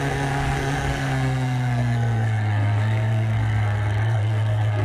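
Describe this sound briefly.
Kawasaki ZRX1200S inline-four motorcycle engine under way, its revs rising and falling again and again as it pulls out of bends and rolls off into the next, over a steady rush of wind.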